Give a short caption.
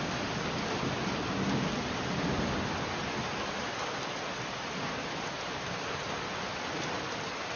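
Thunderstorm: steady heavy rain under rolling thunder.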